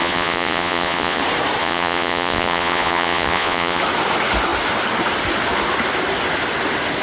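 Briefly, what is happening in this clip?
Steady rushing of a rocky brook cascading over stones and a small waterfall.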